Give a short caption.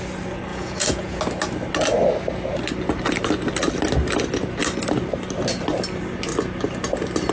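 Socket wrench turning a Remington 870 stock bolt into the butt stock.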